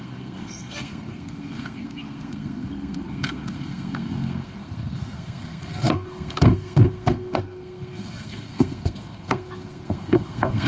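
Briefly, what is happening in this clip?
Heavy kitchen knife chopping garlic on a round wooden cutting board.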